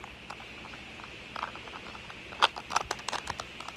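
Light plastic clicks and rattles of a 3x3 Rubik's cube being turned and handled, scattered through and bunched into a quick run of sharper clicks a little past halfway.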